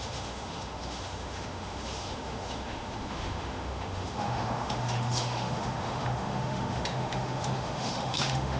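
Water pouring from a plastic watering can into a potted plant's soil, starting about halfway through, with dripping and small splashes.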